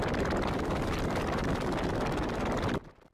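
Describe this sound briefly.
Loud, harsh noise with no clear tune or pitch, spread evenly from deep to high.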